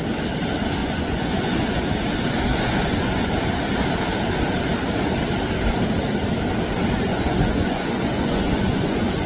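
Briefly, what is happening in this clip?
Heavy surf breaking continuously over rocks.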